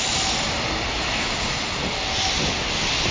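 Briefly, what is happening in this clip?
Freight train's container wagons passing at speed: a steady, loud noise of wheels running on the rails.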